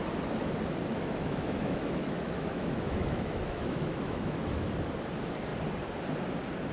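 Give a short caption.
Ocean swell surging and breaking against the rocks, with wind buffeting the microphone: a steady rushing noise.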